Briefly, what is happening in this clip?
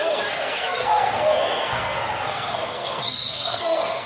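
Basketball game in a gym: a ball bouncing on the hardwood court, with players' and spectators' voices echoing through the large hall.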